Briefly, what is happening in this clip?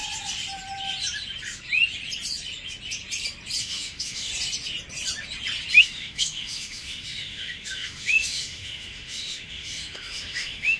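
Birds chirping.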